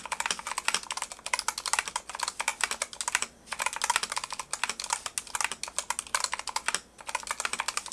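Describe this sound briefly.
Dustsilver D66 65% mechanical keyboard with Gateron Brown switches being typed on quickly and without let-up.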